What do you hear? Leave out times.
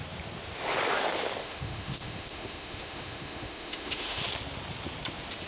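Tree branches and leaves rustling with scattered small snaps and clicks of twigs and fruit stems as wild persimmons are picked by hand.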